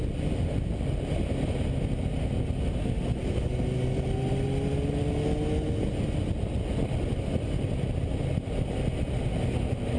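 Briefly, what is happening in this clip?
Kawasaki Z750's inline-four through an aftermarket Scorpion exhaust, heard at highway speed under heavy wind noise on the bike-mounted camera.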